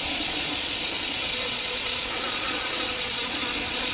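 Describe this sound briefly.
Butane gas hissing steadily as a refillable gas canister is filled from a disposable butane can through a homemade brass filler tube, with a faint buzzing tone in the hiss.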